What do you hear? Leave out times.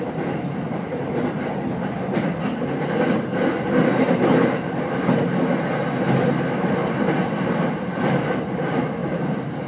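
Running noise heard from inside a Tokyo Waterfront Area Rapid Transit 70-000 series trailer car under way: a steady rumble of wheels on rail, with wheels clicking over rail joints now and then. As a trailer car it has no traction motors, so no motor whine is heard.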